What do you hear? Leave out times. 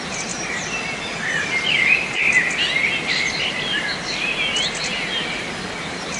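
Many small songbirds chirping and twittering together in quick overlapping high notes, over a faint steady hiss.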